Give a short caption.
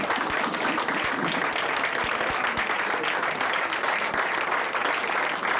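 Audience applauding, a dense clapping that starts at once and holds steady.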